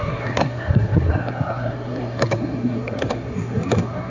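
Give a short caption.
Handling noise from a phone held close inside a car: scattered sharp clicks and taps over a faint steady low hum.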